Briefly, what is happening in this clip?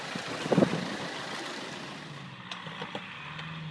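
Land Rover Discovery's turbodiesel engine revving up and down under load as the four-wheel-drive vehicle tries to drive out of deep mud where it is stuck against a tree.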